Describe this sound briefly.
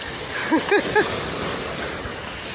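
Sea waves breaking and washing over a pebble beach, with wind on the microphone.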